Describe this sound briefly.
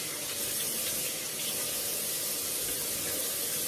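Bathroom faucet running steadily into a sink while hands and face are washed under it, with water splashing off the hands and face.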